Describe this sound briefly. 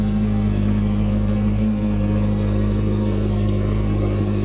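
Kawasaki Z1000's 1043 cc inline-four idling steadily through an Akrapovic full exhaust system with a megaphone silencer.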